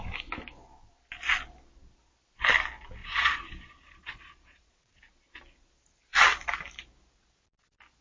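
A candy wrapper crinkling and candy being crunched and chewed, in a few short, separate bursts with quiet between them.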